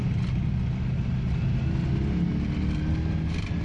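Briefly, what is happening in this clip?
Car engine running and road noise heard from inside the cabin while driving.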